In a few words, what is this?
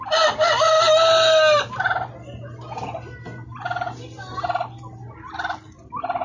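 rooster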